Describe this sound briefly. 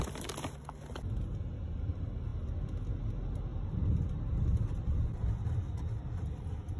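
A few knocks and rustles of handling.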